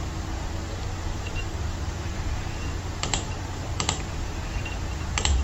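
Four faint computer mouse clicks over near silence. Each is a quick press-and-release double tick: one at the start, two a little after halfway, and one near the end.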